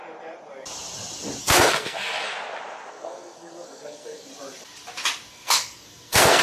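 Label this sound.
rifle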